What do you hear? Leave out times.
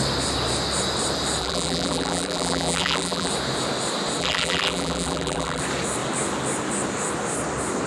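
Chorus of insects: a steady high drone.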